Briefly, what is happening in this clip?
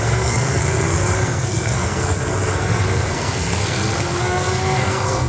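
Several eight-cylinder demolition derby car engines running hard, revving up and down over one another as the cars ram each other, with a few sharp bangs of metal on metal from collisions.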